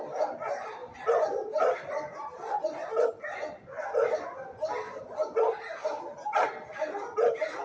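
Several kennelled shelter dogs barking without let-up, a couple of barks a second.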